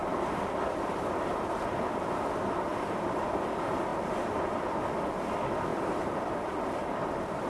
Most, Česká republika - Air system for the new Lake Most
Air system for the new Lake Most
Most, Czech Republic